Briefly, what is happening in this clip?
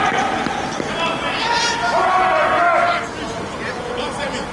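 Pitch-side sound of a football match with no crowd: players and staff shouting across the pitch, with a couple of sharp thuds of boot on ball.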